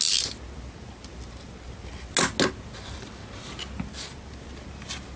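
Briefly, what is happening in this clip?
Snap-off utility knife cutting paper on a cutting mat.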